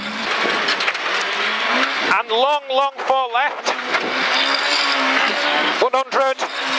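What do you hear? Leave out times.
Rear-wheel-drive rally car engines revving hard on a stage, the engine note rising and falling with throttle and gear changes.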